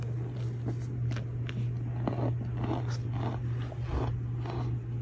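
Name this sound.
cornstarch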